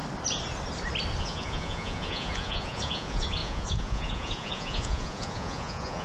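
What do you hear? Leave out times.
Small birds chirping and trilling all through, many short high calls and quick rattling trills overlapping. A few low dull thumps come in between.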